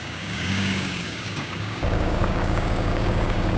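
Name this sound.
car engine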